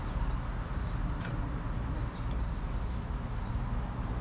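Steady low background rumble, with faint short high chirps scattered through it and one sharp click about one and a half seconds in.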